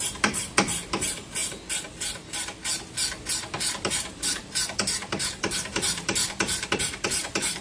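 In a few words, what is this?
ratchet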